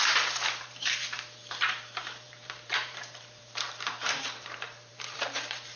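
Thin plastic laminating pouch being handled, giving irregular crinkling and rustling crackles as it is pulled from the stack and flexed. The crackles are loudest at the very start and come more sparsely after that.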